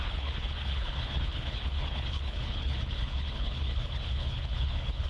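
Engines idling, from a stopped diesel freight locomotive and a tow truck: a steady low rumble with a steady high-pitched hiss above it.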